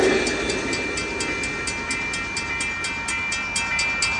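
Railroad crossing bell ringing with rapid, evenly spaced strikes while the crossing lights flash. The rumble of the passing train fades out during the first second.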